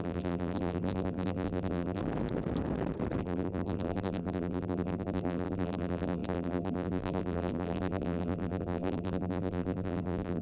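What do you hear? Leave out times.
Road bicycle rattling over rough cobblestones, a loud and steady clatter of the bike shaking on the stones, with a dense run of small sharp knocks.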